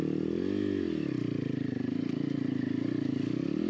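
Apollo RFZ pit bike's swapped-in 150cc single-cylinder engine pulling uphill under load. It revs up and falls back about a second in, runs steadily, then rises again near the end.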